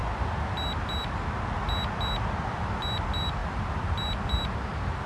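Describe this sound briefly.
Drone remote controller sounding its return-to-home alert.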